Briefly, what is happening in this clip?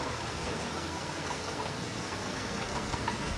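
Traffic of cars driving by, a steady mix of engine and road noise.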